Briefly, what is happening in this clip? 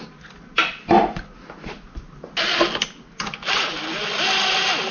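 Metal parts clinking and knocking.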